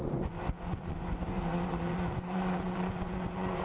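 Sportbike's 600 cc inline-four engine running at a steady engine speed while riding, with wind rushing over the microphone.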